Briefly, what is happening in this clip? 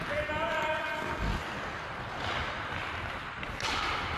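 Ice hockey play in an indoor rink.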